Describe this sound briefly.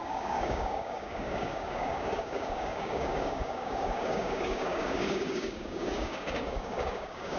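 Passenger train running at speed, heard from inside the carriage: a steady noise of wheels on rails with some clickety-clack.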